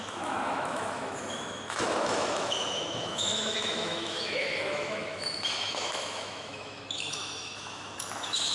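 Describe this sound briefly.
Table tennis rally: the celluloid ping-pong ball clicking off the bats and table in quick exchanges, echoing in a large hall. Short high squeaks of sports shoes on the court floor come in between the hits.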